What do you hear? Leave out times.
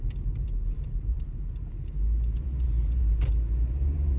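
Car road and tyre noise heard from inside the cabin while driving: a steady low rumble.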